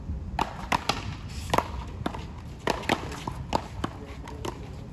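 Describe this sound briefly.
Sharp knocks at irregular intervals from a rubber paddleball bouncing on concrete and being hit with wooden paddles, over a steady low rumble.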